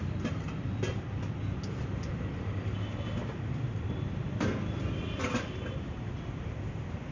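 Steady low rumble of a busy street stall, with a few sharp metallic clinks of steel cooking utensils against the griddles and pots, the loudest about four and a half seconds in.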